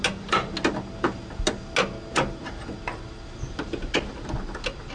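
Irregular sharp metallic clicks and clinks, a dozen or so, the loudest in the first couple of seconds, as a wrench is worked on a steel brake line fitting to free the old line.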